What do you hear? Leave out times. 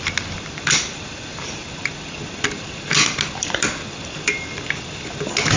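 Light metal clicks and scrapes from a Norinco 213 pistol's barrel bushing and recoil spring plug being worked by hand at the muzzle end of the slide, the recoil spring compressed so the bushing can be turned. The clicks come one at a time.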